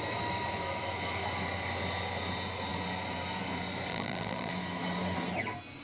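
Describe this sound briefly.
CNC router's stepper motors driving the gantry in a rapid move.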